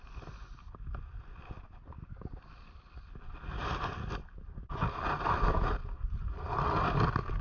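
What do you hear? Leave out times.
Water splashing and sloshing around a wader's feet in a shallow river.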